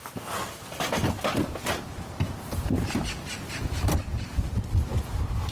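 A car's rear seat being folded and pressed down by hand: a run of irregular knocks and clunks from the seat and its fittings.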